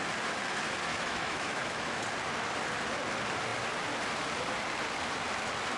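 Two 2-rail O scale model freight trains rolling past on separate tracks: a steady, even rush of metal wheels running on the rails.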